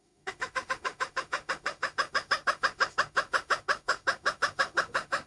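Junglefowl hen giving a fast, even run of short clucks, about six a second, starting about half a second in and stopping abruptly. This is a hen's call played as a lure to draw in wild junglefowl cocks.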